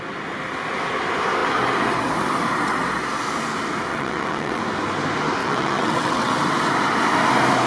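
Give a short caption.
Road traffic passing on a wet street.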